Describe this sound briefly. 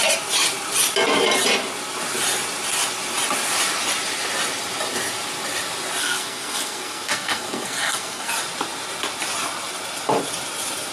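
Onions sizzling in an aluminium cooking pot while a steel spoon scrapes raw mutton pieces off a steel plate into it, with many quick metal clinks, scrapes and knocks against pot and plate.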